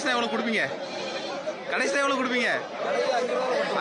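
Goats bleating: a few long, wavering calls, one near the start and another about two seconds in, over people's chatter.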